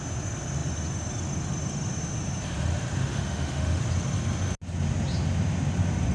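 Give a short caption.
Steady low rumble of an idling vehicle engine.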